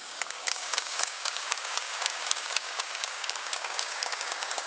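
Audience applause: many people clapping at once, a dense, irregular patter of claps that begins just as singing ends and thins out near the end.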